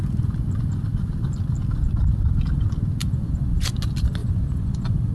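Wind rumbling against the microphone outdoors, with a few short clicks and taps, most of them around the middle.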